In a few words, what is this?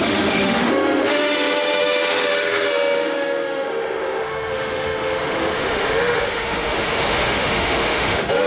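steam whistle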